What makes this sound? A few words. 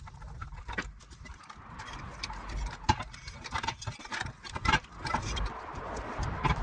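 bathroom scale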